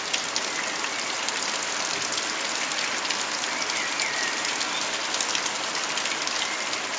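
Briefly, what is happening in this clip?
Steady rain falling on rooftops and trees in a thunderstorm, an even hiss with water dripping and running off the roofs.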